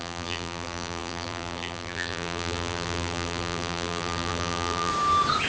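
Budgerigar chirping in short high notes, then one long steady whistle that swoops up at its end near the close.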